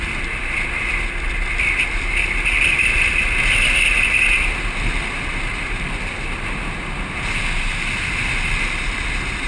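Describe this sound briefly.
Land yacht rolling fast across a hard dry lakebed.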